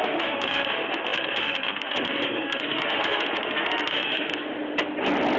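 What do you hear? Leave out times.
MAG welding arc on thin 1 mm sheet steel, crackling and sizzling steadily.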